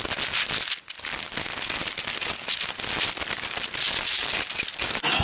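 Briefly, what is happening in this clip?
Snow being scraped off a low roof with a long roof rake, played back fast-forward so it becomes a dense, rapid crackling and scraping.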